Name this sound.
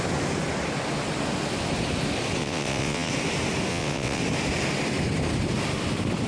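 waterfall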